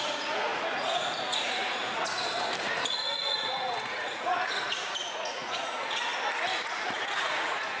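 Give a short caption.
Basketball being dribbled on a hardwood gym floor, amid the steady hubbub of many overlapping voices from players and spectators echoing in a large hall.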